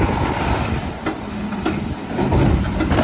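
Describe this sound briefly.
Chagnon rear-loader garbage truck at work: diesel engine running under hydraulic load as the cart tipper and packer blade cycle, with sharp clanks and bangs of carts against the hopper and a hiss of air brakes.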